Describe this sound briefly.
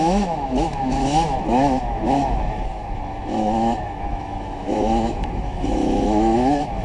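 A motor vehicle's engine revving.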